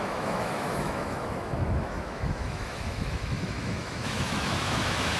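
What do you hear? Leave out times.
Sea waves breaking and washing up a shingle beach, the surf rising and falling in surges, with wind buffeting the microphone.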